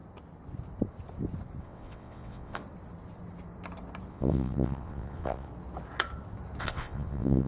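Scattered light metallic clicks and taps as an Allen key works a bolt out of a folding bicycle's stem hardware, then louder irregular handling and rustling noises from about four and a half seconds in as the parts are lifted and moved.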